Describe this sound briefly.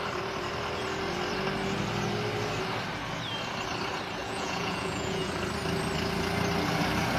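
Fire engine pulling away in street traffic with its engine running.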